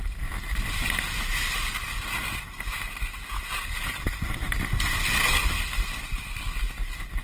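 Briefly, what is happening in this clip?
Telemark skis scraping over firm, crusty snow on a steep descent, with wind rumbling on a chest-mounted action camera.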